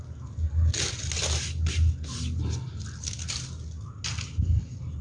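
Dry leaves crackling and rustling as they are handled, in a string of short crisp bursts, the loudest about a second in. A soft low thump follows near the end.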